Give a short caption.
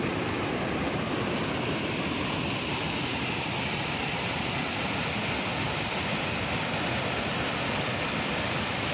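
Fast river water rushing in whitewater.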